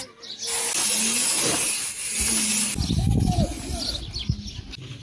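Aerosol spray-paint can hissing in two bursts, a short one and then a longer one of about two seconds. A brief low rumble follows about halfway through.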